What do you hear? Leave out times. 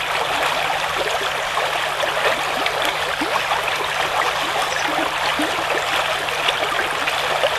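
Shallow brook babbling over rocks: a steady, even rush of flowing water.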